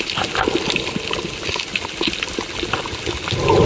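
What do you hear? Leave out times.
Underwater reef ambience heard through a waterproof camcorder: many irregular sharp clicks and crackles over a faint wash of water.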